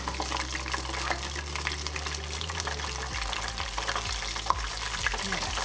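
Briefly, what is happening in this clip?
Wontons deep-frying in hot corn oil in a small saucepan: the oil sizzling with a dense, steady crackle. A wire spider strainer stirs and turns them in the oil.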